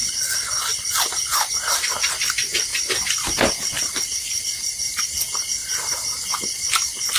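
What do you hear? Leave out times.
Close-up eating sounds of rice and curry eaten by hand: wet chewing and lip smacks as scattered sharp clicks.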